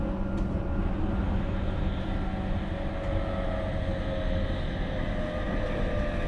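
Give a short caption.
Tokyu 5000 series electric train heard from inside the car: the Hitachi IGBT inverter-driven traction motors whining in several tones that rise slowly as the train gains speed, over the steady rumble of the wheels and running gear. The motor whine is of a loud, screeching type.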